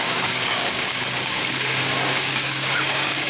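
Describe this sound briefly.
Portable fire pump engine running steadily under load, with the hiss and spatter of water jets from the hoses striking the targets.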